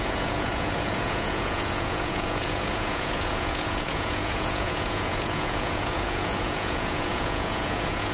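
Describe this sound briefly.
Ghost 212 single-cylinder engine on a minibike running hard under full throttle.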